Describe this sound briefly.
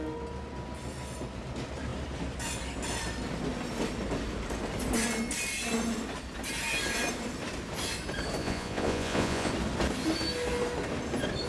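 Diesel freight train passing a road crossing.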